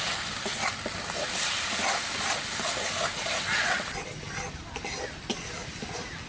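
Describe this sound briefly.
A metal spatula stirring thick spice paste in a metal kadai, scraping through the masala and knocking sharply against the pan a few times, while the paste sizzles as it fries.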